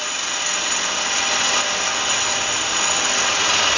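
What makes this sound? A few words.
electric drill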